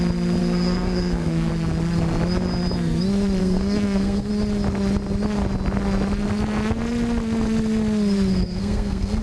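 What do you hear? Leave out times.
FPV drone's electric motors and propellers humming loudly over wind rushing across the onboard camera's microphone.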